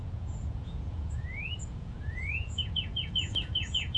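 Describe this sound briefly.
Male northern cardinal singing four loud phrases, each opening with a rising slurred whistle or two and running into a fast series of repeated notes.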